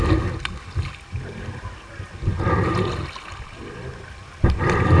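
Water sloshing and gurgling around an inflatable kayak on a river, swelling three times about two seconds apart.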